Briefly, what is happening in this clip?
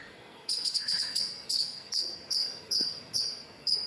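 Outdoor ambience.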